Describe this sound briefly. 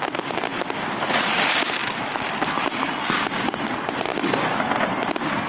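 Fireworks going off in a dense, continuous barrage: many overlapping bangs and crackles from aerial shells bursting, with no pause between them.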